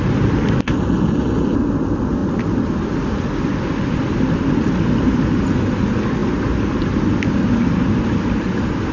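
Steady low outdoor rumble, with a few faint, high bird chirps scattered through it.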